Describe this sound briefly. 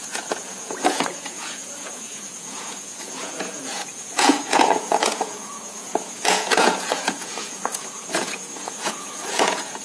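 Irregular knocks and clatter from a wire holder and a chrome-plated metal engine cover being handled in a plastic tub of nitric acid.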